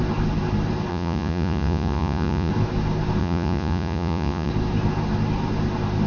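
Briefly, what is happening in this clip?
Steady low machine hum that holds unchanged throughout.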